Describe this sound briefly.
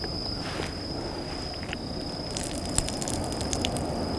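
Insects trilling steadily at a high pitch, with scattered clicks and light knocks as the freshly caught squid is handled on its jig.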